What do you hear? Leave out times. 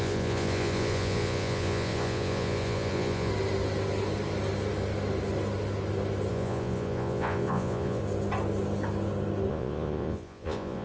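Hoover Dynamic Next 1400-spin washing machine winding down from its final spin: the motor and drum whine falls steadily in pitch as the sound fades.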